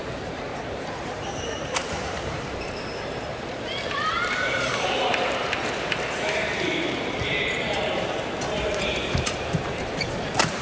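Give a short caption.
Badminton rally.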